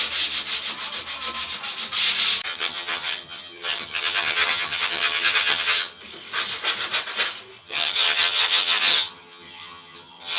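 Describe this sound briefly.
Sandpaper rubbed by hand over a wooden carpenter's tool box, a rasping hiss of quick back-and-forth strokes in spells with short breaks.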